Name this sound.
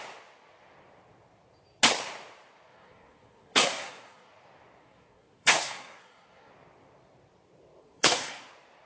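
gunshot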